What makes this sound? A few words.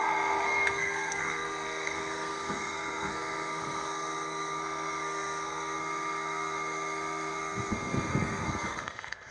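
hum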